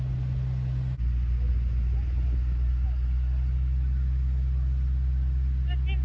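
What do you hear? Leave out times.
A loud, steady low drone of an idling vehicle engine.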